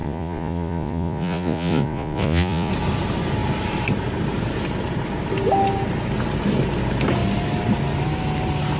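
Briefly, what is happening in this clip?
Steady low engine and road rumble heard from inside a car in slow traffic.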